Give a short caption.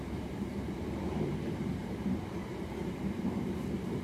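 Class 319 electric multiple unit heard from inside the carriage while under way: steady running noise of the train on the rails with a low steady hum.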